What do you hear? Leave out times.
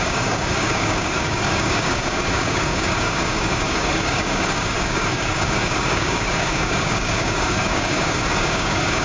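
Boeing 747-400 jet engines running steadily at taxi power, heard from inside the passenger cabin as a constant rumble with a faint whine.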